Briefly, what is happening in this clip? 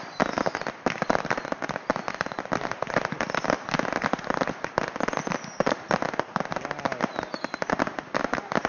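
Thousands of bottle rockets going off at once: a dense, continuous crackle of hisses and pops, with louder bangs scattered through it and short high whistles now and then.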